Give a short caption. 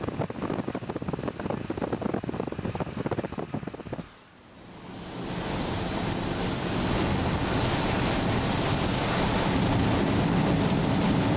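Car driving on a wet road, heard from inside: a steady hiss of tyres on wet tarmac with engine hum underneath.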